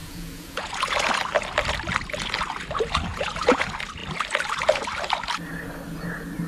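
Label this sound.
water splashing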